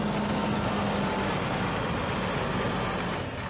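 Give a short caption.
Dump truck's Caterpillar 3126 inline-six turbo diesel running, its pitch rising and falling as it is driven, with a few short hisses of air from the air brakes.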